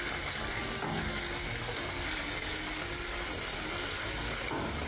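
Butter and flour sizzling in a pan while being stirred into a roux, with two light knocks, about a second in and near the end.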